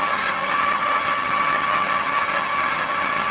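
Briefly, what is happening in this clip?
Handheld power drill running slowly and steadily, its 3.2 mm cobalt bit cutting into a snapped head bolt in an engine block without cutting fluid. The motor's whine holds one steady pitch that wavers only slightly.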